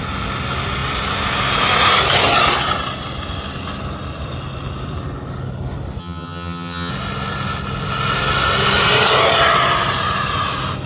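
Battery-powered RC drag truck running on a 2S LiPo, its electric motor whine and tyre noise swelling to a peak and falling away twice, about two and a half and nine and a half seconds in.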